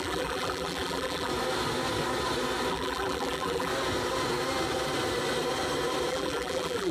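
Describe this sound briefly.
Blendtec blender running its preset smoothie cycle, a loud steady whir as it blends frozen fruit, spinach and water.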